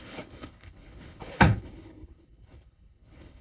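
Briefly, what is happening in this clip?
Pencil lead scratching along the edge of a spruce board, drawing the thickness line, in several short strokes, with the board being handled and shifted on the bench.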